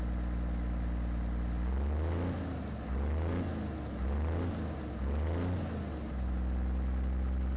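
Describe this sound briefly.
Scania 124L 440 truck's straight-six diesel engine idling steadily.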